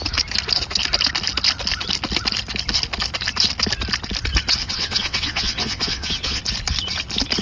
Soundscapes > Nature
Charlie the sheep morning ambience 03/17/2023
Charlie the sheep morning ambienceCharlie the sheep morning ambience
field-recordings, countryside, country, sheep, farmland, homested, farm, morning-ambience